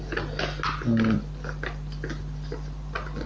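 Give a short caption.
Sheet of paper being folded and creased by hand: irregular crinkles, rustles and small taps over a steady low hum.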